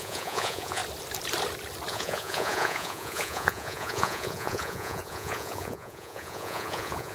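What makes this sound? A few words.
sailboat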